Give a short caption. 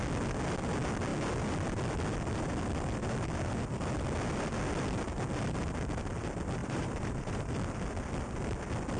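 Steady, loud wind rushing over the microphone of a moving motorcycle, with the bike's engine running underneath.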